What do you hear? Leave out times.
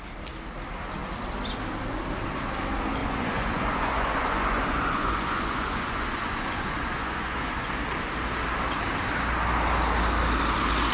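Road traffic: cars passing on a nearby street, their tyre and engine noise swelling and fading several times over a steady low rumble.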